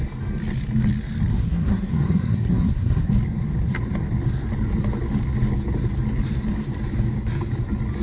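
Cyclocross bike being ridden over rough ground: a steady low rumble of wind buffeting and tyre noise, with a few faint clicks and rattles.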